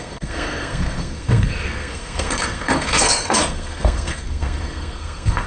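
Handling and movement noises: irregular scrapes, clicks and a few low knocks, with footsteps on a debris-covered floor. The sharpest cluster of clicks and scrapes comes between two and a half and three and a half seconds in.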